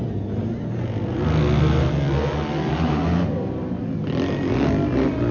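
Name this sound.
ATV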